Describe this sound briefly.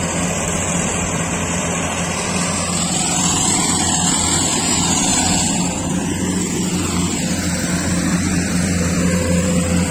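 Rice combine harvester running as it cuts the crop: a steady engine drone with a low hum, under the even rushing noise of the machinery.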